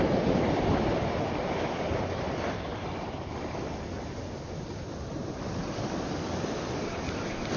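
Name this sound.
ocean surf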